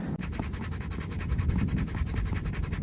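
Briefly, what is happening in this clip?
Wind buffeting the camera microphone.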